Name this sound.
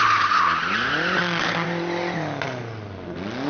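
car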